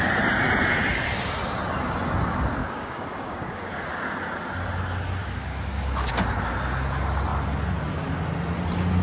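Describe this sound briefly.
Road traffic noise with wind on the microphone.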